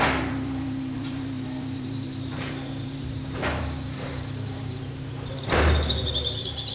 Dubrovnik, city tower bells - counting hours
recorded at the top of the tower, near the winding up mechanism